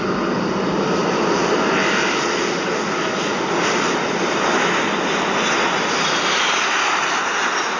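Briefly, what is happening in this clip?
Jeep engine running, heard up close under the hood.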